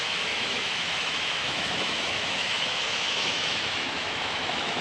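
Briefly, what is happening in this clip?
Model trains running on a model railway layout: a steady rushing whir of small motors and wheels on track.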